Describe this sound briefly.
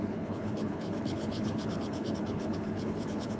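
Black felt-tip marker scratching on paper in quick back-and-forth strokes, colouring in a filled area.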